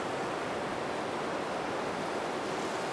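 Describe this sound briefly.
Steady rushing background noise with no distinct events.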